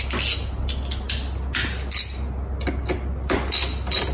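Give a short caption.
Hand ratchet clicking in short, irregular runs as steel screws are driven into a soft aluminium blow-off valve housing held in a vise.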